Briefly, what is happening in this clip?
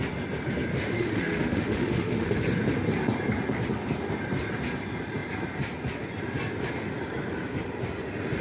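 A long freight train of open gondola wagons rolling past close by: a steady rumble of wheels on the rails, with the clickety-clack of the wheelsets running over the rail joints.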